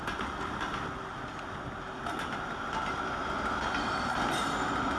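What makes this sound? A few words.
train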